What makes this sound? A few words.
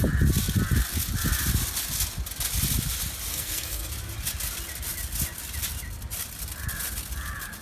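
crow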